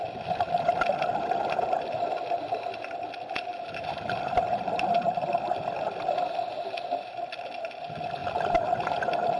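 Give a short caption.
Underwater sound of a scuba dive.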